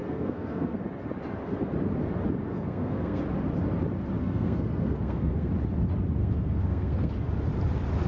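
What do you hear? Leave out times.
Wind buffeting the microphone over the steady low running of a ferry's engines and water churned by its propellers as it manoeuvres alongside the quay to berth.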